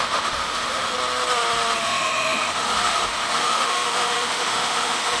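Countertop blender motor running at speed, puréeing cubed seedless watermelon into a smooth liquid. It is a steady whine, its pitch wavering briefly about a second in.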